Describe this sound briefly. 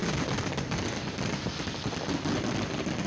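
Fireworks going off at close range, about 50 metres away.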